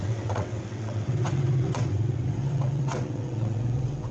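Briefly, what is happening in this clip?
Screwdriver prying and scraping along the plastic bezel of an LED TV, a steady grinding rub with several sharp clicks as the casing clips give.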